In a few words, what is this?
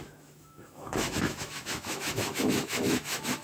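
towel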